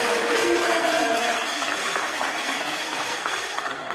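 Many voices of young players and spectators shouting and chattering, echoing in a sports hall, with a few drawn-out shouts in the first second and a half.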